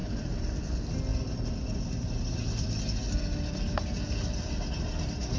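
Steady low rumble, with a brief high ring about three and a half seconds in.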